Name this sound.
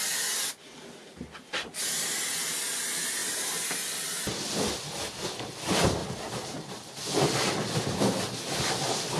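spray can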